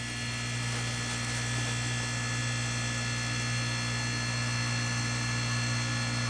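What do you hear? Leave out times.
American Standard heat pump outdoor unit running in its defrost cycle: a steady electric hum with a high-pitched hiss and whistle on top.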